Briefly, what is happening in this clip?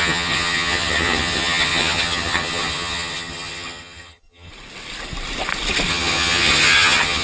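Water rushing and splashing along a sea kayak's hull and around the paddle blades as it is paddled through choppy sea, with wind on the microphone.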